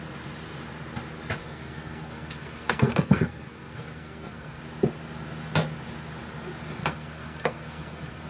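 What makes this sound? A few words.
lathe chuck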